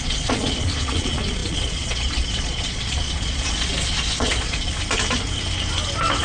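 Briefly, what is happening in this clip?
Fish steaks frying in hot oil in a steel kadai: a steady sizzle, with a few clicks of a slotted steel spatula against the pan.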